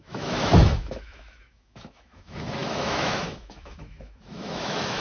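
A person breathing hard after straining to push a heavy bin: three heavy exhales about a second long, each separated by a short gap. The first is the loudest and has a low thump in it.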